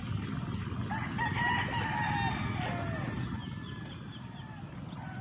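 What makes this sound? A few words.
rooster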